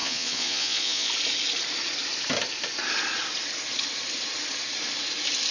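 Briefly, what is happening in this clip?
Water running into a kitchen sink.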